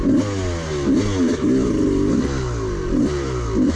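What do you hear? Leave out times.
Dirt bike engine being ridden hard, its pitch rising and falling over and over with throttle and gear changes, over the noise of the ride.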